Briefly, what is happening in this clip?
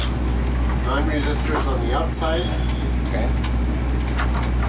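MSD Mag 44 ignition test stand running with a steady hum, with scattered sharp metallic clicks and clinks as spark plugs are handled and swapped in the bench's plug mounts.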